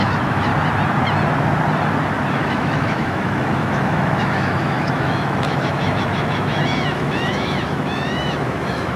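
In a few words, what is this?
birds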